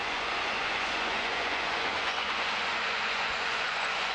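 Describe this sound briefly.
Freight train of container and swap-body wagons rolling past close by: a steady, loud noise of wheels running on the rails.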